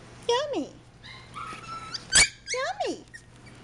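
Goldendoodle puppies whining and yipping: a few short, high-pitched cries that slide down in pitch. There is a sharp knock about two and a half seconds in.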